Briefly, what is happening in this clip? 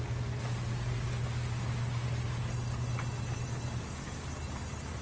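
Sawmill band saw running and cutting through a log on the feed carriage: a steady machine drone.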